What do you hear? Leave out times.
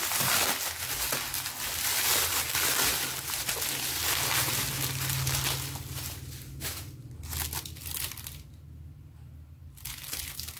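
Plastic bubble wrap crinkling and tearing as it is cut with scissors and pulled off a packaged phone case, with many sharp crackles.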